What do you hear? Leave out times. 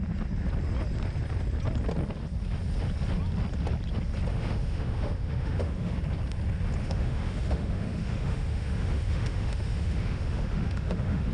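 Wind rushing over a bike-mounted action camera's microphone at racing speed, with tyres hissing on the wet road.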